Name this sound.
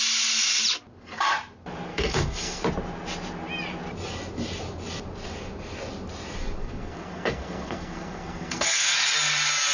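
circular saw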